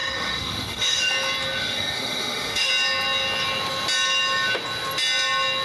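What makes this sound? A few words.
steam locomotive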